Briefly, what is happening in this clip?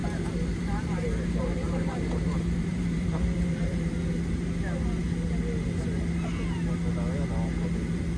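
Boeing 737-800 cabin noise: the CFM56 engines give a steady hum with a constant low tone, and indistinct voices of people talk in the cabin over it.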